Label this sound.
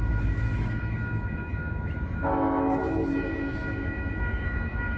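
train horn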